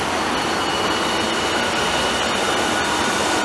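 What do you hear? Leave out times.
Street trams rolling along track set in the road, among road traffic; the old Hiroden 1900-series car (ex-Kyoto city tram) is coming closer. A steady, fairly loud noise.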